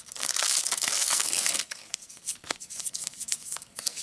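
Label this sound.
foil wrapper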